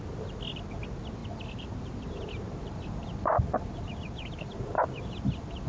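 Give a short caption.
Young chicks peeping constantly in short high cheeps, with a hen's low clucks now and then.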